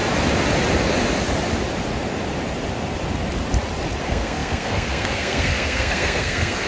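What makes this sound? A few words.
ocean waves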